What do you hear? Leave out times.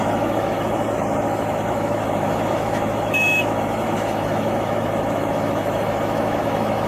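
Diesel engines of a JCB 3DX backhoe loader and a John Deere tractor running steadily, a continuous drone.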